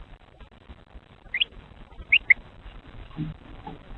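Three short, high, rising bird chirps: one about one and a half seconds in, then two in quick succession about a second later. A soft low bump follows near the end.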